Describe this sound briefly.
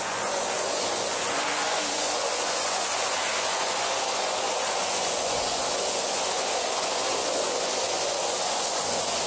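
Pressure washer jet spraying onto a mud-soaked rug: a steady hiss of high-pressure water and spray.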